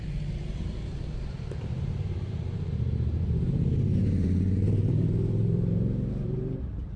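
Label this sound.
motorcycle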